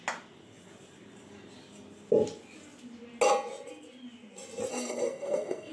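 Stainless steel pot clanking and scraping on a tiled floor as it is handled and tipped, with two loud clangs about two and three seconds in.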